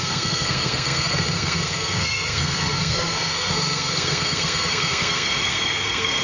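Queensland Rail steam locomotive C16 106 standing in steam, giving a steady hiss with several steady high-pitched tones over an uneven low pulsing.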